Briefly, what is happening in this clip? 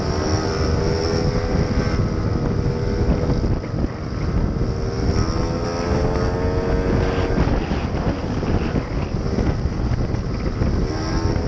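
Wind buffeting the microphone over a motor scooter's engine running on the move, its note rising in pitch several times as the throttle is opened to accelerate.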